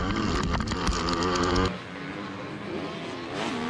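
Motocross bikes running on the track, their engines revving up and down with the throttle. About two seconds in the sound cuts suddenly to quieter, more distant bike engines.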